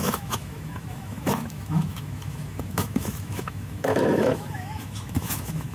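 A cardboard parcel being handled and cut open with a small blade: a few sharp taps and knocks against the box, then a louder rustling scrape of cardboard and tape about four seconds in.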